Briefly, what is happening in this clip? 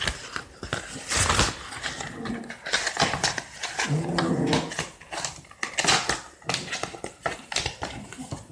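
Paper and cardstock being handled and pressed flat on a cutting mat: repeated rustles and light knocks, with a few short, low voice-like sounds in between.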